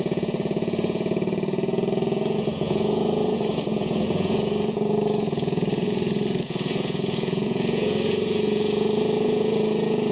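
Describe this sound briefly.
Small moped engine running.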